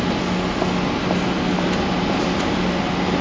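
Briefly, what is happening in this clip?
Metro train standing at the platform with its onboard equipment and ventilation running: a steady hum and hiss, with a low drone that wavers on and off.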